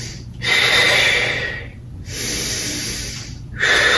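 A person breathing slowly and deeply while holding an intense standing forward-bend stretch: three long breaths, the first, about half a second in, and the last, near the end, louder than the softer one between.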